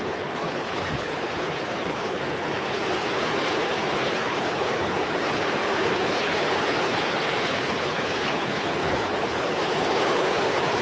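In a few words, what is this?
ambient noise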